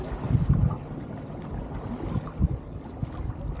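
Kayaks being paddled: water sloshing, splashing and trickling around the hulls and paddle blades, with strong low rumbling buffets in the first second.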